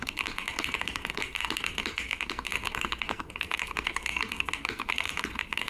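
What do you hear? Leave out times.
Continuous fast typing on a custom mechanical keyboard, an OwLabs Jelly Epoch with broken-in Hyperglide MX Black linear switches lubed with Krytox 205g0 on a POM plate, with GMK keycaps. A dense stream of keystrokes.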